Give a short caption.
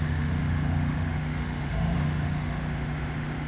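Heavy diesel semi-truck engine running steadily as the rig hauls a long steel bridge beam slowly through a turn.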